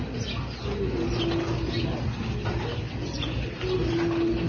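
A dove cooing faintly: two low, drawn-out coos, one about a second in and another near the end.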